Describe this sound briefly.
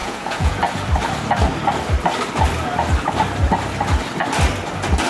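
Lassi being churned by hand.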